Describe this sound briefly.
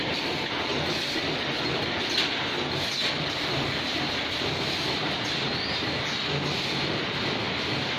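Paper plate production line machinery running: the forming machine and conveyors make a steady mechanical clatter and hum.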